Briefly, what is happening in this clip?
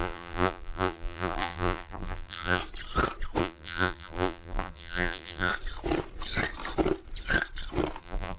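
A person biting and chewing a syrup-soaked block of shaved ice.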